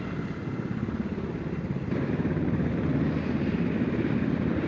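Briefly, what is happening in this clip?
CH-47 Chinook tandem-rotor helicopters running: a steady, dense rush of rotor and turbine noise.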